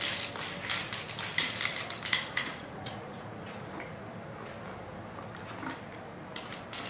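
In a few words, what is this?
spoon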